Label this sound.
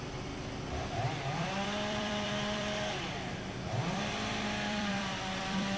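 engine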